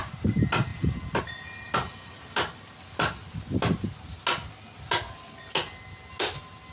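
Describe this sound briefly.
A rubber mallet strikes the back of a steel blade set into a Eucalyptus forest red gum log, driving it into the wood to shape the didgeridoo.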